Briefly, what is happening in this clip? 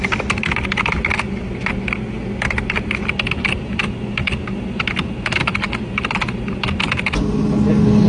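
Typing on a computer keyboard.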